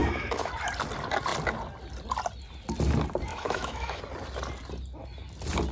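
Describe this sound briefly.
Chickens clucking and a rooster crowing. Water splashes and sloshes in a plastic bowl as cauliflower florets are washed by hand, with a few louder knocks or splashes.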